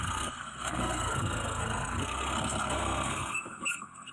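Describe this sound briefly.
Massey Ferguson tractor pulling away with a trolley loaded with rocks.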